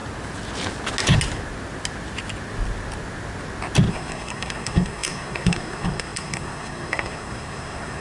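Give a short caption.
Scattered light metallic clicks and ticks from a piston ring being spread with ring pliers and fitted into its groove on a 1.9 TDI diesel piston.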